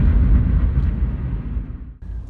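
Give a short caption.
Steady low road rumble inside a moving car's cabin.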